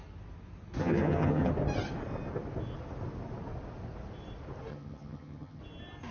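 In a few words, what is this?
thunder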